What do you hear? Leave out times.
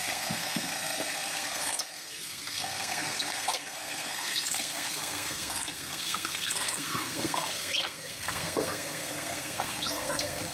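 Kitchen tap running steadily into a stainless steel sink, with frequent short splashes as a capuchin monkey is washed in the water.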